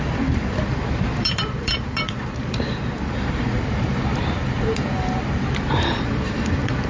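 Metal spoon clinking against a ceramic plate and glass dipping bowl: a few sharp clinks about a second in, then a quick cluster of them near the end.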